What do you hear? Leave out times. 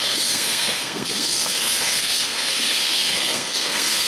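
Steam locomotive hissing steady escaping steam as it rolls slowly over the yard track.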